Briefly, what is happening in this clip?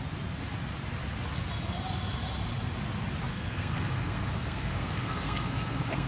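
Steady outdoor background noise.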